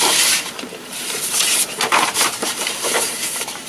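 Sheets of paper rustling and sliding against one another as they are shuffled and laid into a stack by hand, in several short rustles with a couple of sharper flicks about halfway through.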